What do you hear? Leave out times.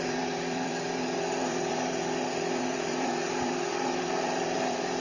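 Single-head CNC wood lathe (Đông Phương MC3015) turning a wooden blank: the machine runs with a steady hum and whine over the continuous noise of the cutter shaving the spinning wood.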